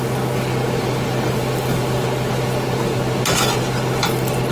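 Steady low hum of a kitchen fan, with a sharp metal clink about three and a half seconds in and a lighter one shortly after: a stainless-steel utensil knocking against the frying pan.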